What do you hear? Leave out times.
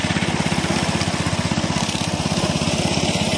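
Small petrol engine of a wheeled push grass cutter running steadily at high speed, its modified blade disc cutting weeds and scraping the topsoil.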